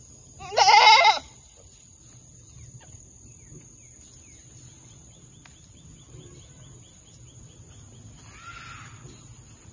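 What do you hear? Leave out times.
Goat bleating.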